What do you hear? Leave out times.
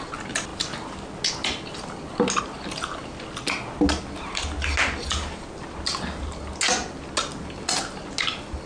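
People eating chicken and rice with their hands: irregular chewing and mouth smacks mixed with small clicks of fingers against china plates.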